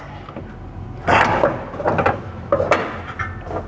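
Ratchet and deep socket tightening a motor mount bolt into the engine block: scattered metallic clicks and tool clinks at uneven spacing, with a louder run of clicks about one and a half seconds in.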